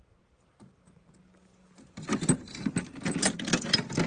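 Small metal scrap pieces clinking and rattling as a hand rummages through a plastic bucket of mixed scrap, starting about two seconds in after a quiet moment.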